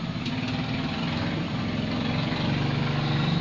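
Chicken and corn broth boiling hard in an aluminium wok over a gas burner: a steady hiss with a low hum, growing a little louder toward the end.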